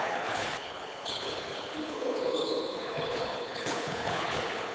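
Handball practice on a wooden sports-hall floor: the ball knocking sharply a couple of times, sneakers squeaking in short high chirps, and players' voices in the background.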